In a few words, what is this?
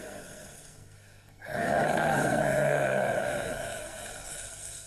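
growl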